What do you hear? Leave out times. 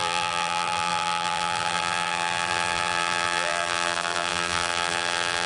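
Rally car engine heard from inside the cabin, pulling hard with its pitch climbing.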